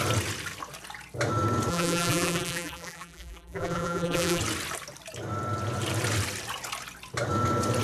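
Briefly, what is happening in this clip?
Panasonic NA-F180P7T top-load washing machine in its wash stage.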